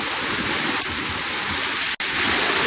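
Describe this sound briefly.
Hail and heavy rain pelting down onto grass and paving: a dense, steady hiss of falling hailstones and water.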